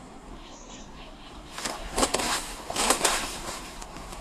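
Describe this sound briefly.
Footsteps crunching on gravel.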